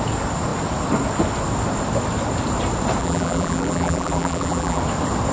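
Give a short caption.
A steady high-pitched insect trill runs in the background.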